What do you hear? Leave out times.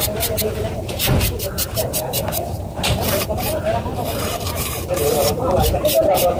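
Small mason's trowel scraping and tapping on fresh cement plaster while a leaf design is cut into a wall, heard as many short sharp clicks and scrapes.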